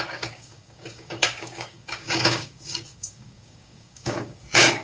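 Small metal clicks and scrapes as a greased steel crank spindle is handled and slid into a BMX bottom bracket's sealed bearings, then two sharper knocks about four and a half seconds in as it is driven home with the palm.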